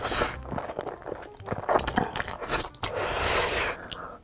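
Close-miked eating: noodles slurped from chopsticks with wet chewing and small mouth clicks, a second, longer burst of eating noise about three seconds in, then a bite into sauce-glazed chicken.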